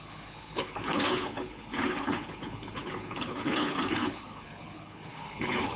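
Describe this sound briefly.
Tata Hitachi hydraulic excavator running steadily while it works its boom, arm and bucket.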